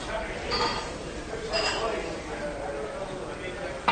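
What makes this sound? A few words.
billiard ball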